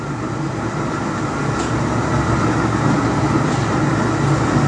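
Cordless drill driving a small roller grain mill, crushing malted barley fed from a bottle hopper: a steady motor whine over the noise of the grain being milled.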